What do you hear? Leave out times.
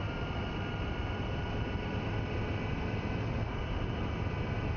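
Motorcycle engine running at a steady cruising speed, heard with wind and road noise, with a few brief clicks now and then.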